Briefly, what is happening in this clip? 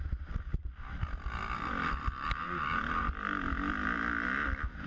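Kawasaki KX250F single-cylinder four-stroke motocross engine heard from on the bike under race riding, its note rising and falling over and over as the throttle is worked and gears change, with brief dips where the throttle is rolled off.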